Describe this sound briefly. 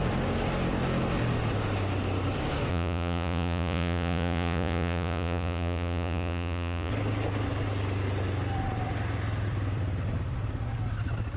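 A motor vehicle's engine running continuously, its pitch rising and falling again and again as the throttle changes.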